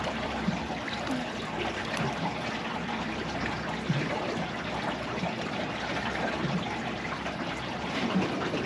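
Steady trickling and sloshing of water around a drifting fishing boat.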